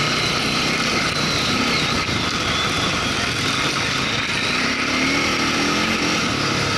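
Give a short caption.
Quad (ATV) engine running under way along a rough dirt trail, its pitch rising and falling with the throttle.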